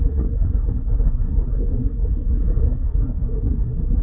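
Steady low rumble of room background noise with a faint, steady hum above it.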